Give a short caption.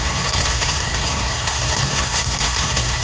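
Flux-core wire welding arc burning steadily, a continuous crackling sizzle with frequent sharp pops, run with a deliberately short wire stick-out.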